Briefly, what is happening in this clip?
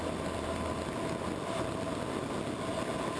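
Multirotor drone's electric motors and propellers in flight, heard from the camera on the craft: a loud, steady buzzing hum over a rush of wind and propeller noise, its pitch shifting only slightly.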